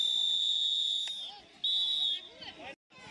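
Referee's whistle blown: a long shrill blast of about a second, then a shorter blast about one and a half seconds in.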